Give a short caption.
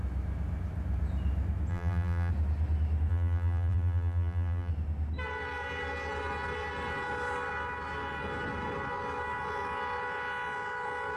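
Approaching diesel freight locomotive, an EMD SD40-2, sounding its air horn for the crossing.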